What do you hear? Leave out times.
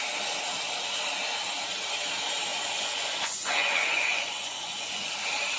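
12 kW fiber laser cutting 25 mm carbon steel plate: a steady, loud hiss from the cutting head's gas jet blowing molten steel through the kerf.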